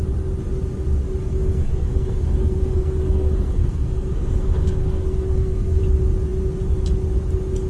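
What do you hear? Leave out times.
Running noise inside the cabin of a Seibu 001 series Laview limited express train at speed: a steady low rumble of wheels on rails with a constant droning hum.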